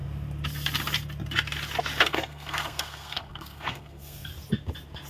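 Sheet of brown kraft pattern paper rustling and crackling in short strokes as hands fold it and press it flat on a wooden table, over a steady low hum, with a couple of light taps near the end.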